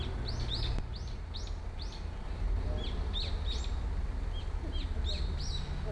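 Small birds chirping repeatedly in short, high, arched calls over a steady low rumble, with a single sharp click about a second in.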